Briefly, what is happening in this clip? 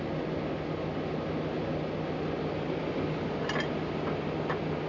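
Semi truck engine running with a steady hum.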